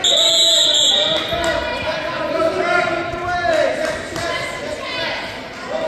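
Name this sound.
referee whistle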